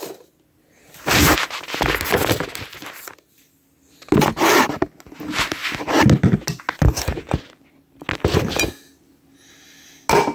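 Knocks and clinks of eggs and a bowl being handled while eggs are cracked into the bowl, in several separate bursts. Near the end, a sharp clink leaves the bowl ringing briefly.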